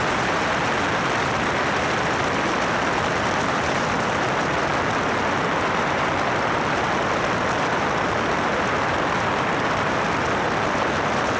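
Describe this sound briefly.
Steady, unchanging rushing noise of a single-engine light airplane in cruise flight, with airflow blowing over a camera mounted outside on the fuselage.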